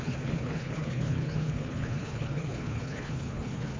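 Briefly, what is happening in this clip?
A steady low hum under an even background noise.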